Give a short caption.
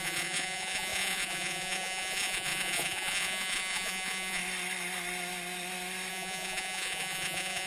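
Shifter kart's two-stroke engine heard onboard at racing speed.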